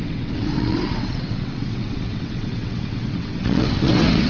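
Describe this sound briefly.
Racing motorcycle engines idling on the starting grid.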